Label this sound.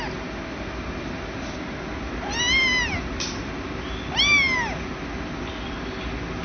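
kitten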